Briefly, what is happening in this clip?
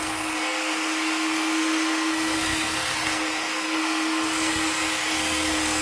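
Angle grinder with a cut-off disc running steadily while cutting through a stainless steel trowel blade, a steady motor whine over the grinding noise.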